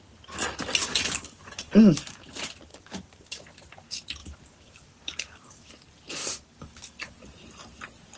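A person chewing a mouthful of pizza close to the microphone, with many small, irregular mouth clicks. A short hum from the voice comes about one and a half seconds in.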